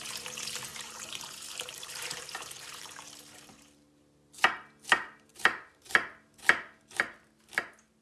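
Tap water running and splashing into a steel bowl in a sink while greens are rinsed, then a knife slicing an onion on a wooden cutting board: seven sharp chops about half a second apart.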